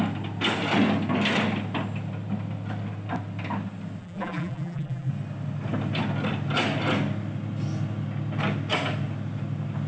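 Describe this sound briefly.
Shanghai diesel engine of an XGMA XG822EL crawler excavator running at a steady drone while the boom and bucket work, with scattered knocks and clatter from the bucket digging into the brushy bank.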